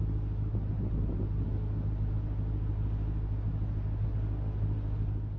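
A boat's engine running at a steady speed, an even low drone. Wind buffeting the microphone comes back near the end.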